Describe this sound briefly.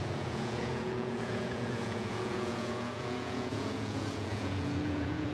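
Engines of several racing pickup trucks running together at speed, a steady loud drone of overlapping engine notes that shift in pitch.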